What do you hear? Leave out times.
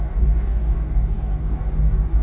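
Low, steady drone of ship and tug diesel engines during harbour manoeuvres.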